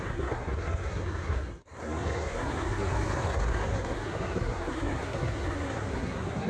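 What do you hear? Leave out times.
Rushing river water and tyre splashing as a 4x4 fords a shallow rocky river, over a low, steady engine drone, with wind on the microphone.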